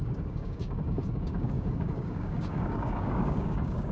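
Automatic car wash working over the car, heard from inside the cabin: a steady, loud rumble and wash of water and foam spraying onto the body and glass.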